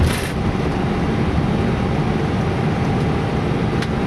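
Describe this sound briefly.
Airbus A321 taxiing with its engines at idle, heard from the cockpit: a steady rumble and hiss with a faint constant hum, broken by a few short knocks.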